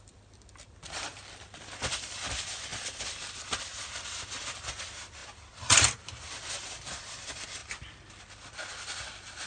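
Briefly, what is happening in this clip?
Paper towel crinkling and rubbing against metal in intermittent stretches as a dividing head is wiped by hand.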